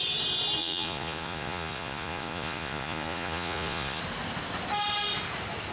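Steady road-traffic rumble with vehicle horns: a high horn sounding for just over a second at the start, a louder short honk about five seconds in, and a brief faint beep near the end.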